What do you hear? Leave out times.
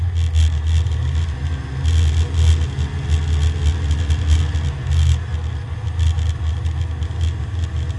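Porsche 924 race car's engine running under load at speed, heard from inside the stripped, roll-caged cabin as a loud, deep, steady drone mixed with road and tyre noise.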